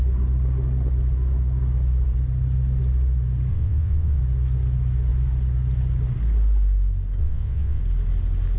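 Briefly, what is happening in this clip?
Boat engine idling with a steady low rumble.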